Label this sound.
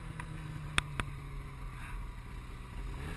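snowmobile engine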